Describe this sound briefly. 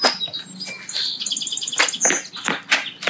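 Rapid footfalls and shoe scuffs on grass and asphalt, and taps of a ball being dribbled, ending with jumping-jack landings. Birds chirp in the background.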